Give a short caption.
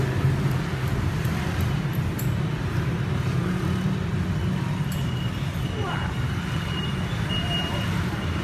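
Steady low rumble of street traffic, with faint voices in the background.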